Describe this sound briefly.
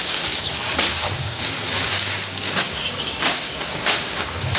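A machete chopping bundles of fresh odot (dwarf elephant) grass stalks in a concrete feed trough: about eight sharp chops at an uneven pace, with the cut leaves rustling.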